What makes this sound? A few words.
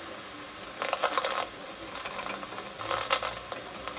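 rain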